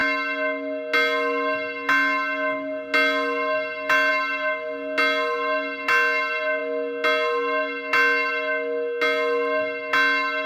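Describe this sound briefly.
Medium-sized bronze swinging church bell, tuned to c2, tolling for noon.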